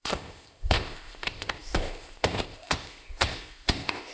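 Children hopping on a floor: a steady run of heavy footfall thuds, about two a second.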